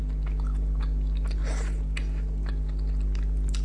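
Chewing fried fish with its crisp skin, many small crackling clicks, over a steady low hum.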